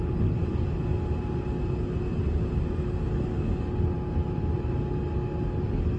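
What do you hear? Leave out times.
A Gwangju Metro Line 1 train running at speed, heard from inside the car.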